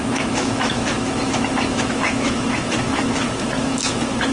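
Close-miked chewing: small wet mouth clicks, about five or six a second, over a steady low electrical hum.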